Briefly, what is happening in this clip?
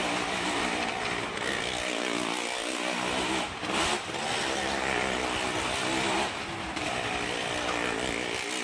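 A car engine and a motorcycle engine running hard as they circle the wooden wall of a well-of-death drum. It is a loud, continuous engine din whose pitch rises and falls as the riders work the throttle.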